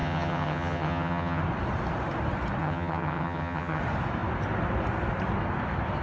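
Steady, even rumble of road traffic on an elevated highway, with no distinct events standing out.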